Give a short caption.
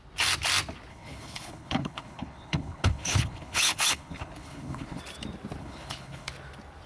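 Ryobi One+ cordless drill/driver running in short bursts, driving the screws of the plastic shifter trim plate back in. Scattered sharp clicks and knocks come between the bursts.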